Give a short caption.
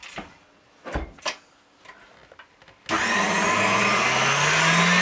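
Light clicks and knocks.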